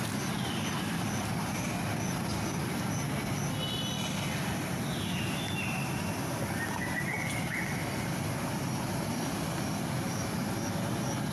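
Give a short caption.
Outdoor ambience.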